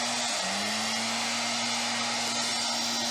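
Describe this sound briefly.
Petrol backpack leaf blower running with a steady rush of air.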